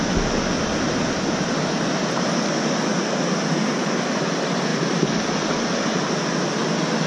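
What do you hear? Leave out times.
A fast mountain river rushing over boulders in white-water rapids: a loud, steady rush of water.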